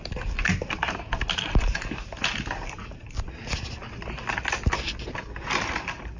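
Crinkling plastic wrapping and small plastic clicks and taps as a Hatchimals toy egg is unwrapped and handled, with a couple of sharper knocks about one and a half and four and a half seconds in.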